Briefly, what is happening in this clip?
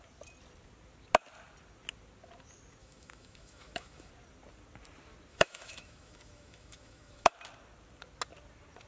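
Cleaver chopping through baby crocodile meat and bone on a wooden chopping board.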